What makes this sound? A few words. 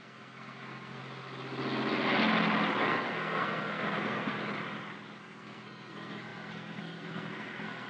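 airplane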